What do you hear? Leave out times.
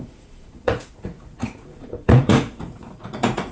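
Hard plastic clicks and knocks from a Milwaukee Packout tool case being handled and its latches being worked.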